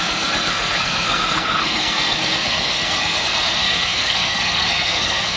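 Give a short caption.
Homemade bandsaw mill running steadily under load, its band blade sawing lengthwise through a log, with the engine's drone and the cutting noise blended into one even din.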